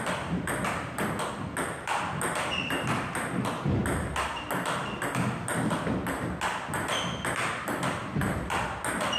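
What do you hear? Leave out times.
Table tennis rally: the ball clicks sharply off the paddles and the table in a quick, steady succession as two doubles players take alternate shots.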